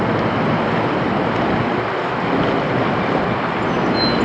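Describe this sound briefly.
Steady rushing outdoor background noise.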